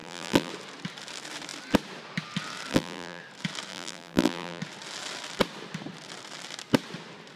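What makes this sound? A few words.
fireworks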